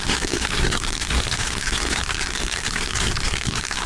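Wind buffeting an outdoor camera microphone: an uneven low rumble over a steady hiss.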